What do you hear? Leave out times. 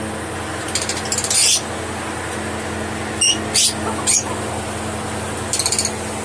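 Lovebirds in a colony room chattering and calling.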